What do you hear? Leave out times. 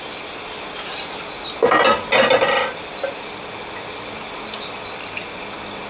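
Cookware clattering at a gas stove: an enamelled pot and metal kitchenware are knocked and handled in four short bursts.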